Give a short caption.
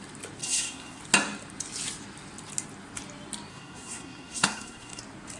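Chicken being mixed through a thick yogurt and green-herb marinade in a bowl: soft wet stirring strokes.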